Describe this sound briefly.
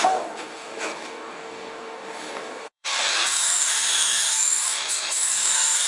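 Angle grinder grinding metal, a loud high whine whose pitch wavers under load.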